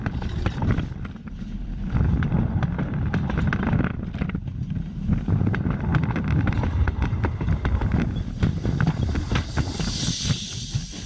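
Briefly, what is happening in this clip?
Railroad cars rolling over the rail right beside a track-level microphone: a heavy low rumble with steady clicking and knocking of steel wheels on the rail and joints.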